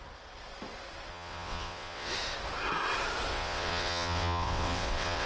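Cables and plugs being handled at a mixing console: rustling and knocking with a low rumble, quiet at first and building from about one and a half seconds in, loudest past the middle.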